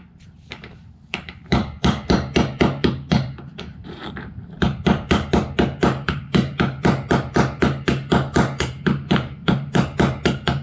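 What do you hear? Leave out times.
Claw hammer striking a small plastic Bluetooth speaker on a concrete floor, over and over.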